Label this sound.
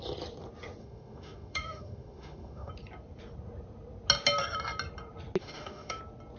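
spoon and bowl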